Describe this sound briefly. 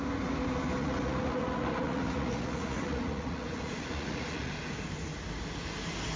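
China Railway SS8 electric locomotive and its long rake of passenger coaches running through the station without stopping.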